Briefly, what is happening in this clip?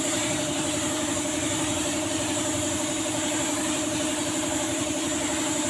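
Compressed-air spray gun hissing steadily as clear coat is sprayed, the hiss cutting off for a moment a few times as the trigger is let go between passes. A steady machine hum runs underneath.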